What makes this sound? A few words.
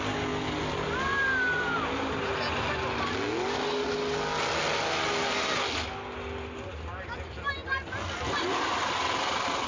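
race car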